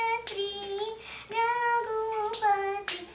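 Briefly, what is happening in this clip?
A young girl singing a Carnatic piece in raga Sankarabharanam, unaccompanied, holding notes and bending between them.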